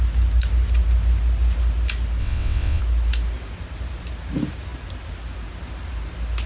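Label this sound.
plastic packaging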